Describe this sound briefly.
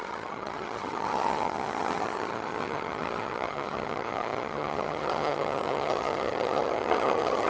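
Ichibata Electric Railway 3000 series electric train, an ex-Nankai 21000 series, passing by. Its wheels clack over the rail joints over a rumble, with a faint whine that falls slightly in pitch.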